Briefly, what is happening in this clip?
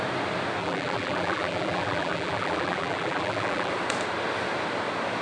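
A steady, even hiss of noise.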